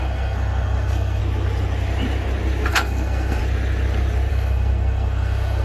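Steady low vehicle rumble, with one sharp click about three seconds in.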